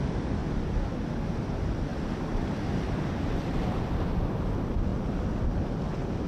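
Surf breaking and white water washing over a rocky reef, a steady rush, with wind buffeting the microphone.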